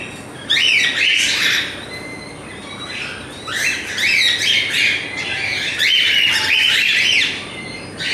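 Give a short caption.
A flock of caged cockatiels calling and chirping, many short calls overlapping one after another with hardly a pause.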